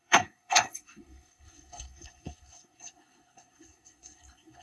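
Two short clatters near the start, then faint, irregular scraping as thick semolina and sweet corn batter is stirred in a plastic mixing bowl, with a small click partway through.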